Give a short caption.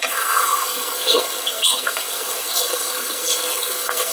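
A toothbrush scrubbing teeth.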